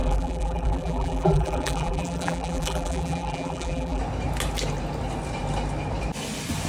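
Pot of watery biryani masala bubbling on the stove as it comes to the boil, a steady bubbling with scattered small pops.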